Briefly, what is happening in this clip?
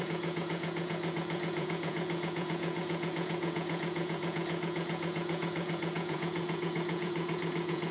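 CNY E900 computerized embroidery machine stitching a design, running steadily with an even hum and rapid needle action.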